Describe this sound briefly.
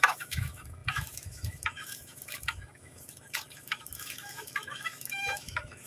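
Water dripping and splashing irregularly as a wet gill net is hauled hand over hand into a small boat.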